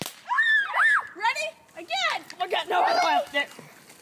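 Two sharp pops a fraction of a second apart, like small firecrackers, followed by excited shouting and high-pitched voices.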